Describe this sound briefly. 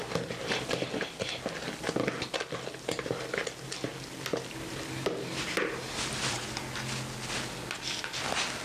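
Spoon stirring thick blended bean batter in a plastic bucket, with irregular clicks and knocks as it strikes the bucket's sides, over a steady low hum.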